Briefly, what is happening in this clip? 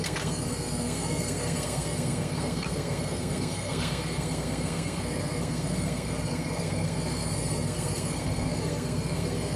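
Heavy diesel engine of a Kobelco crawler crane running steadily, a constant low rumble, with a couple of faint clicks.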